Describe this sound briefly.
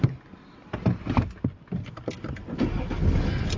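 Scattered thumps and knocks of someone moving about in a car's front seat.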